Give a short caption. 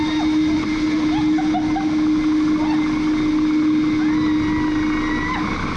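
Leaf blower running flat out with a steady motor whine and rushing air, blowing a roll of blue paper towel off a paint-roller spindle taped to its nozzle.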